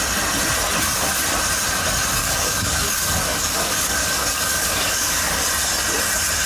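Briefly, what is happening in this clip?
USATC S160 2-8-0 steam locomotive working a train of coaches, with a steady hiss of steam.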